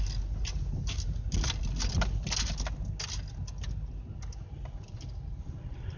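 Car driving on a wet dirt road laid with rock, heard from inside the cabin: a steady low rumble of engine and road, with irregular sharp crunches and clicks from the rock under the tyres.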